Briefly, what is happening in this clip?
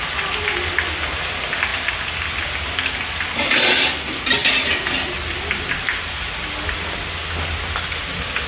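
Sliced onions deep-frying in hot oil in a pan.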